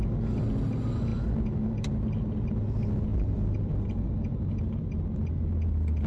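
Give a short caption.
Car cabin noise while driving: the steady low rumble and hum of the engine and tyres on the road, heard from inside the car, with a few scattered sharp clicks.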